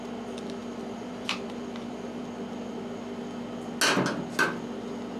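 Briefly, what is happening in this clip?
Hand tools and small parts clicking and knocking on a workbench during a carburetor teardown: a few light clicks.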